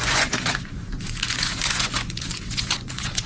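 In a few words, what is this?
paper wrapper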